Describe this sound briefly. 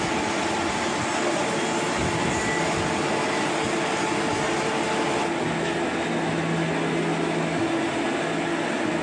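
Steady whirring machine noise of a lathe running in a machine shop.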